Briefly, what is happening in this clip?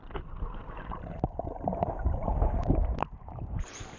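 Canyon stream water sloshing and gurgling, with scattered sharp knocks and clicks.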